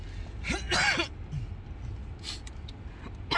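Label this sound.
cough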